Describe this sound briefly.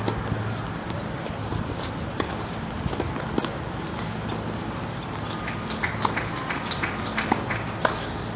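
Tennis-court ambience.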